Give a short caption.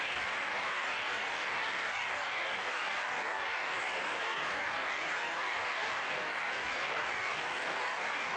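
A crowd applauding, a steady, sustained round of clapping.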